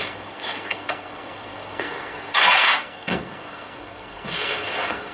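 Rummaging among small objects on a desk: short rustles and clatters of things being moved, the loudest a brief clatter about two and a half seconds in followed by a dull knock.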